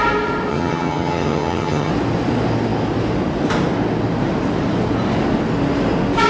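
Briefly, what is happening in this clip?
Pullman Standard R46 subway train rolling into the station with steady running noise.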